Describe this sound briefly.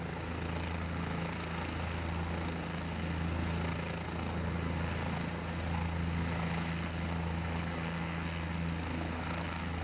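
Bell 206 helicopter's turboshaft engine and main rotor running steadily on the ground: a constant low rotor hum under a loud turbine rush, holding level with no change in pitch.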